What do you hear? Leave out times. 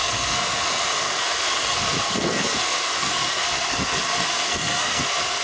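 Manning Wardle 2-6-2T steam tank locomotive standing with a steady, loud hiss that does not let up.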